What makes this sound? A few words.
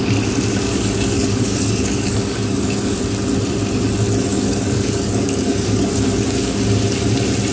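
deep frying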